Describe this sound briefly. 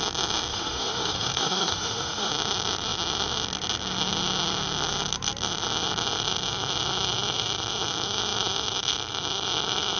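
MIG welding arc from an NBC-288 multifunction welder laying one continuous bead on flat plate, a steady, unbroken sizzling noise with no pauses.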